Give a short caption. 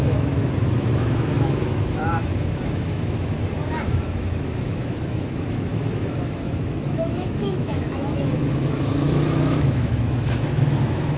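A steady low rumble throughout, with a few light crinkles from plastic bags of fishing lures being handled.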